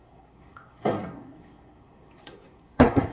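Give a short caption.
Kitchen foley around a sink and cupboard: irregular knocks, clunks and light clinks of things being handled and set down.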